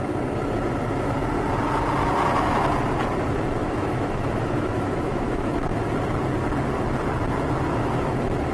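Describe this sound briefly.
A moving car's steady road and engine rumble.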